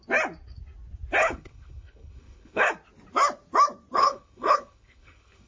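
A dog barking: two single barks about a second apart, then a quicker run of five, about two or three a second, stopping about two-thirds of the way through.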